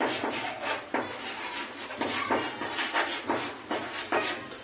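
Chalk writing on a blackboard: a series of short, scratchy strokes and taps as a word is written out.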